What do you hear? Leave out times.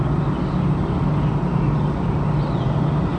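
Compressed natural gas dispenser running while a car is filled, a steady low hum with an even rushing noise under it.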